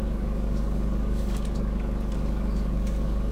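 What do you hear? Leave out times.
Generator engine running steadily with a low, even drone. A few faint clicks sound over it.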